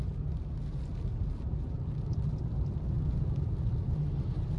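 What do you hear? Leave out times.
Road noise inside a car driving on a rain-soaked road: a steady low rumble of engine and tyres on wet pavement.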